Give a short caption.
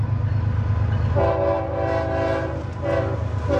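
Freight train's diesel locomotive sounding its air horn.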